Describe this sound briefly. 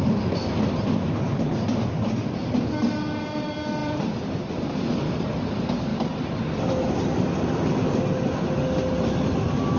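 Kalka–Shimla narrow-gauge toy train running: steady rumble and clatter of the coach's wheels on the rails, heard from an open coach doorway beside a close stone wall.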